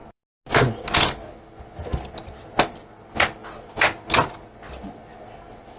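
Kitchen knife slicing through raw potato and hitting a wooden cutting board: about eight sharp chops at uneven intervals, the last about four and a half seconds in.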